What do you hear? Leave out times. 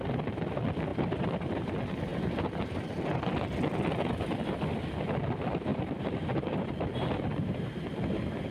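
Steady wind rush buffeting the microphone of a moving motorbike or scooter, with the engine and tyre noise running underneath.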